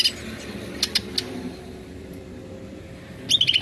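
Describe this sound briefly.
Male greater green leafbird (cucak ijo) singing in loud bursts of very fast, rattling trills and whistled notes.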